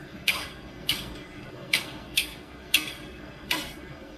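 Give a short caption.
Metal spatula striking and scraping a large wok while stir-frying a big batch.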